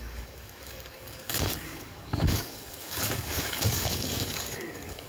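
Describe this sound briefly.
Garden leaves and vine stems brushing and rustling against a handheld phone, with a few sharp handling knocks.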